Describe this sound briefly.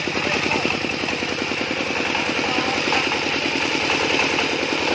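YAMAMAX S1125 single-cylinder diesel engine running at a very low idle, with a rapid, even chugging of firing strokes.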